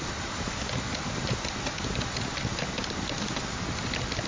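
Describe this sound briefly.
Computer keyboard typing: light, irregular keystrokes over a steady low hiss.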